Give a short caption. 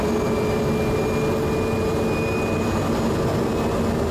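Cessna Grand Caravan's PT6A turboprop engine and propeller running during a propeller governor check, heard from inside the cockpit.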